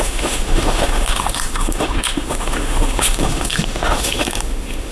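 Close-miked biting and chewing of braised meat: a quick, irregular string of sharp smacks and clicks from the mouth.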